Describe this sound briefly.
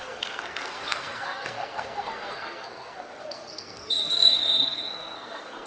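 Volleyball gym ambience between rallies: crowd chatter and scattered light knocks of a volleyball bouncing on the hardwood floor.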